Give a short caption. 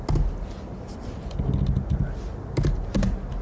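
Typing on a computer keyboard: a few short runs of keystrokes separated by pauses.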